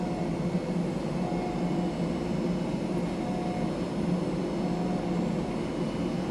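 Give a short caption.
Steady drone of an Airbus A320-214 and its ground equipment at the gate.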